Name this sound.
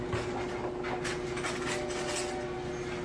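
utensils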